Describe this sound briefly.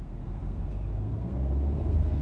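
Car driving in city traffic.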